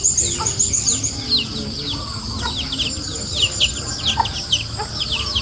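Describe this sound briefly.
Chickens clucking and chirping.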